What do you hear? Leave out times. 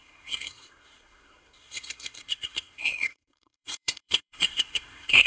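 Bird chirps and tweets with quick falling whistles, coming in clusters.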